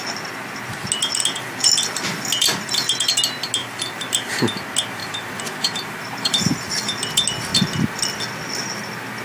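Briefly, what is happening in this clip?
Small bells or chimes on a baby play gym's hanging toys jingling in irregular bursts as a baby bats and grabs at them.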